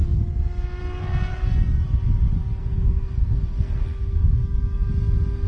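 Electric RC helicopter (SAB Kraken 580) in flight: a steady whine from its brushless motor and 603 mm main rotor, the pitch bending slightly about one and a half seconds in, over a low rumble.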